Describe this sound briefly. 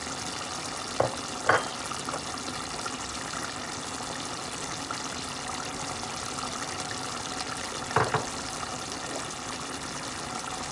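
Meat curry simmering in a pan, a steady gentle bubbling sizzle, broken by a few short sharp clinks.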